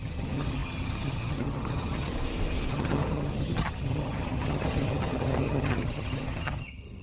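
Wind buffeting a moving action-camera microphone with the rumble of mountain-bike tyres on a dirt jump trail, with a couple of short knocks from the bike. The rumble drops away about seven seconds in, leaving a bird chirping.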